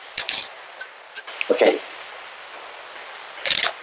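A few sharp clicks of a computer mouse and keys being worked: a pair just after the start, a couple more in the middle, and a quick cluster near the end.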